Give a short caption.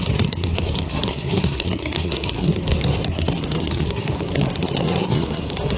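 Wind rushing over an action camera's microphone and mountain-bike tyres rolling fast over loose gravel and rock on a downhill dirt track, with a steady low rumble and frequent small rattles and knocks from the bike on the rough surface.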